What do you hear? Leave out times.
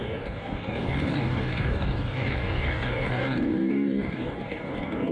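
Dirt bike engine heard close up from on the bike, revving up and down over and over as it is ridden over rough off-road ground, its pitch rising and falling with each opening of the throttle.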